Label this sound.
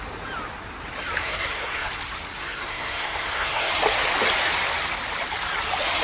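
ocean waves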